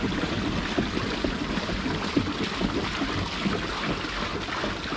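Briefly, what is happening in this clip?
Grey waste water pouring out of a portable waste-water tank into a drain.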